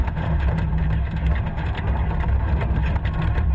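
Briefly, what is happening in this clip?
Competition safari 4x4's engine running hard and loud, a deep, steady drone.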